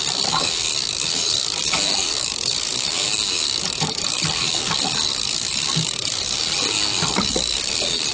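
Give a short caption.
Fishing reel paying out line as a lead-weighted trolling rig is lowered.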